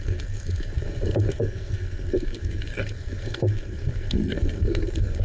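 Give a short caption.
Underwater sound picked up through a camera's waterproof housing: a steady, muffled low rumble of moving water with many scattered sharp clicks.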